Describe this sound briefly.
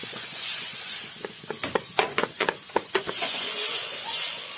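Water added to masala frying in an aluminium pot, hissing hard as it turns to steam.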